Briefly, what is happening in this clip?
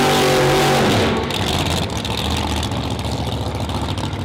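Pro Mod drag car doing a burnout: the engine revs up and holds high while the rear tyres spin.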